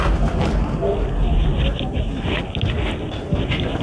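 Cloth being gathered and lifted by hand: soft rustling of fabric, with a brief louder swish right at the start and a few faint ticks.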